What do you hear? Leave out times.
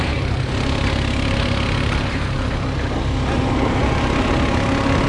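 Quad bike (ATV) engine running steadily under way, with wind rushing over the microphone.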